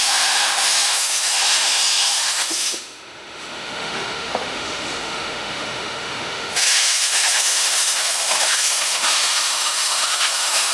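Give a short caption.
Compressed-air blow gun hissing as it blows dirt out of the engine bay around the spark plug coils.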